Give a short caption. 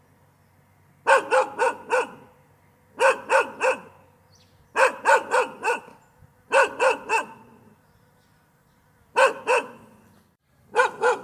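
A dog barking repeatedly in quick runs of two to five barks.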